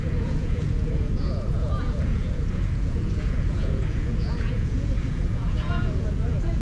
Klaipėda, Lithuania, waiting for the ferry